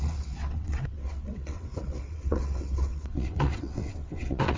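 Phillips screwdriver backing out the screws that hold a Ford Festiva's gauge cluster into the plastic dash: faint scratchy turning with small scattered clicks, over a low steady rumble.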